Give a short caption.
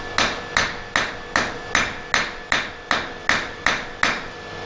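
Hand hammer striking red-hot flat iron on an anvil while forging a toasting fork.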